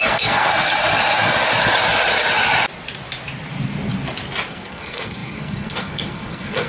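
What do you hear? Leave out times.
Spiral-cut potato slices deep-frying in hot fat in a cast-iron pot over coals: a steady loud sizzle with sharp pops now and then.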